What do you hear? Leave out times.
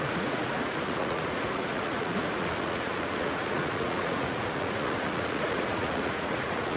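Wide, low waterfall: water pouring over a broad rock ledge into a river, a steady, even rush without breaks.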